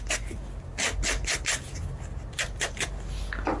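Nail buffer block rubbed briskly back and forth over toenails: short rasping strokes in quick runs of a few, with brief pauses between.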